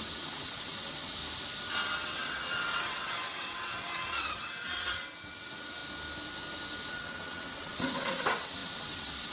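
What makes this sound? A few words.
table saw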